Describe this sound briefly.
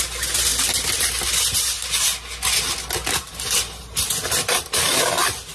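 Heavy-duty aluminium foil being pulled from its cardboard box, crinkling and crackling, with the cardboard flap rustling.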